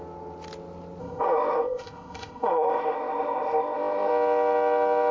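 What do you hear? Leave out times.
Locomotive air horn sounding a chord.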